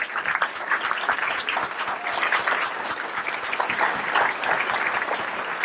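Audience applauding: many hands clapping in a steady, even wash that holds at the same loudness throughout.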